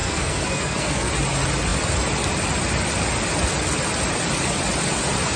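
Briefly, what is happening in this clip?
Heavy summer rain falling steadily: an even, unbroken hiss of a downpour.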